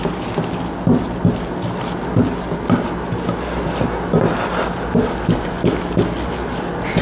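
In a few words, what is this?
mixing bowl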